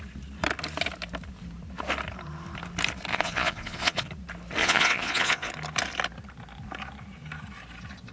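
Freshwater snail shells clattering and clicking against each other in a plastic bucket as snails are dropped in and handled, in several short bursts, the loudest about five seconds in.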